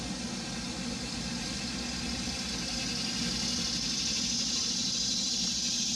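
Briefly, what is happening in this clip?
A machine running with a steady low hum.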